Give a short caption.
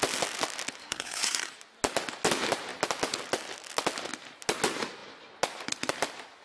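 Consumer barrage cakes of a fireworks display firing in rapid succession: a dense, almost unbroken stream of launch thumps, bangs and crackling bursts.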